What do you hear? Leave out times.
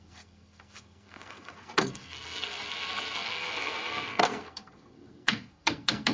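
Knocks, clicks and clatter of an aluminum leg brace and a plywood panel being handled against a steel-legged workbench.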